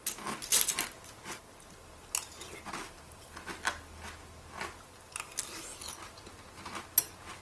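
A person chewing a mouthful of Kellogg's Raisin Bran Crunch cereal in milk, with irregular crunches and a few sharp clicks of a metal spoon against the bowl.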